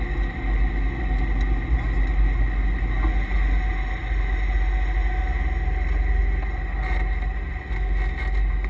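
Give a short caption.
Cabin sound of a C5 Corvette Z06's LS6 V8 running at low, steady revs with a deep rumble.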